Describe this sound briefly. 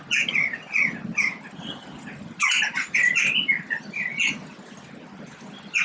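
Small birds chirping and twittering in quick runs of short notes, with a few sharp metallic clinks from the tractor's brake shoes and springs being handled.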